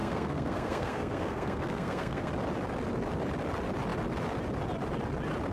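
Strong wind near a tornado rushing over the microphone in a steady, unbroken roar of noise.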